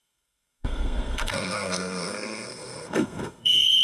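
Dead silence for most of a second, then a faint soundtrack with a couple of sharp clicks, and near the end a loud, steady, high-pitched referee's whistle blast lasting under a second.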